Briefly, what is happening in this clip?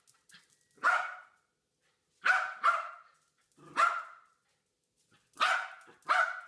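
Jack Russell terrier barking excitedly at a laser pointer dot.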